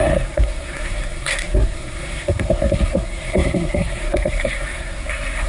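Water gurgling and bubbling around a submerged camera, with a low rumble, short popping bubble blips and a few sharp clicks.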